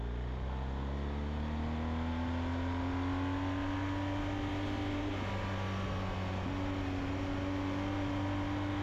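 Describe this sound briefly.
Motorcycle engine heard from on the bike.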